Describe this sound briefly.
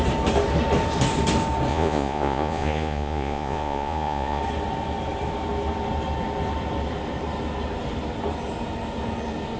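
Cabin noise of a moving SMRT C151 metro train.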